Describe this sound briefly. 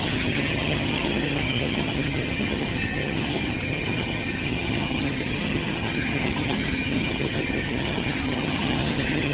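Double-stack intermodal container train passing close by: the steady, unbroken rumble and rattle of the well cars' wheels on the rails, with a thin, steady high tone running through it.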